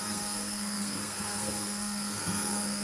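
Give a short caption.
Hand-held immersion blender running steadily, its motor whine blending béchamel sauce in a saucepan, with two sharp knocks.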